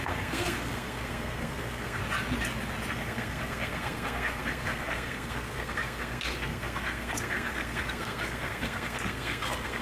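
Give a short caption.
Dog panting as it play-fights with a Siamese kitten.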